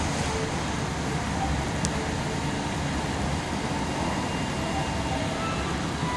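Steady low rumble of restaurant room noise, with a faint click about one and a half seconds in.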